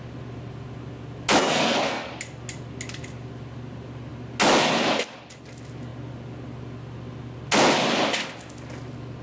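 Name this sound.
rifle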